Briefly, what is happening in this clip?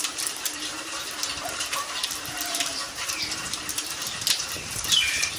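Steady rain falling, with fine drips pattering throughout and birds calling over it.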